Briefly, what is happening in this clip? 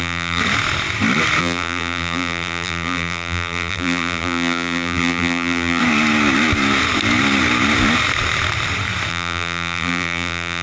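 Honda race quad's engine at racing speed, revving up and dropping back again and again as the throttle is worked on and off over the dirt track, with a few sharp knocks along the way.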